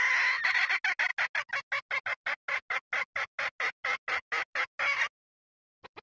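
Junglefowl hen calling: a long rising note that runs into a rapid string of short clucks, about four a second, which stops abruptly, then a few faint clucks near the end. It is a hen's mating call, used as a hunting lure to call in cocks.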